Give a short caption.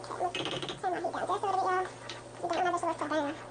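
A wooden spoon stirs and scrapes vegetables sautéing in a nonstick skillet, with a light sizzle and small taps of the spoon on the pan.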